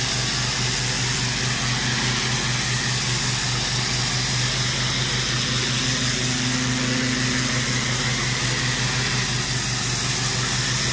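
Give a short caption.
Engine-driven pressure washer running steadily, with the hiss of high-pressure water spraying from the wand onto brick.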